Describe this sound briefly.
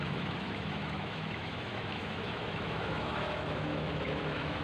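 Steady rush of running, splashing water from the aquarium's filter and aeration.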